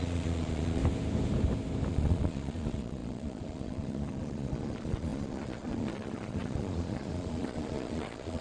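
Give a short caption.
MasterCraft ski boat's inboard engine running steadily at towing speed, pulling a slalom water skier, with a steady low hum. Wind buffets the microphone over it.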